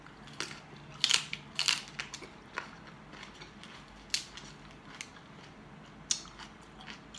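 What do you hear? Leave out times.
Crisp crunching and chewing of bok choy and Italian squash slices being bitten and eaten.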